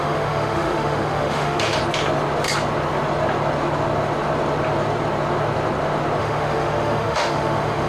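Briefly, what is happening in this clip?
A steady low mechanical hum, like a running fan, with a few light clicks and taps as a comb and a flat iron are handled in the hair.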